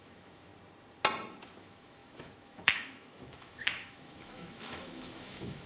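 Snooker balls clicking: a cue tip strikes the cue ball about a second in, and then come two more clicks, a sharp one about two and a half seconds in and a softer one a second later. These are the cue ball striking the brown full and the brown running on into the blue.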